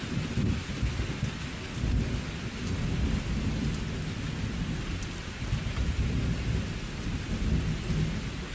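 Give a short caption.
Summer thunderstorm: steady rain hissing, with two long rolls of thunder.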